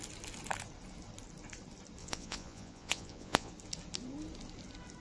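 Sugar glider chewing a dead cicada: faint, scattered crackles and clicks of the insect's shell being bitten, the loudest about three and a half seconds in.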